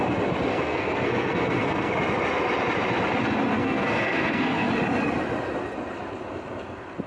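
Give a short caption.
Electric suburban train passing close by at speed: a steady loud rush of wheels on the rails.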